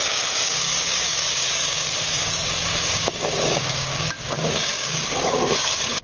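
Wet onion, coriander and yogurt paste sizzling hard as it hits hot ghee in a metal cooking pot, a loud steady hiss, with a ladle knocking against the pot twice as it is stirred. The sizzle cuts off suddenly near the end.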